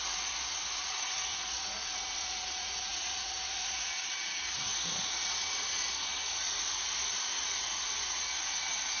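Electric dog grooming clippers running steadily as they cut through a miniature schnauzer's curly coat.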